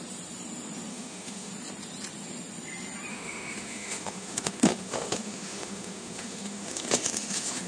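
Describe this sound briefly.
Steady high-pitched insect chorus.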